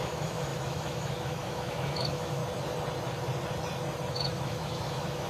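Steady outdoor background rumble in woodland, with a faint short high chirp repeating about every two seconds.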